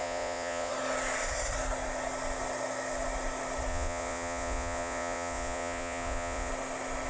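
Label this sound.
heat gun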